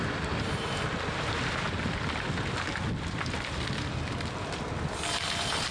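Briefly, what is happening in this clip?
Åkerman tracked excavator running as it reshapes a rock breakwater, with wind on the microphone.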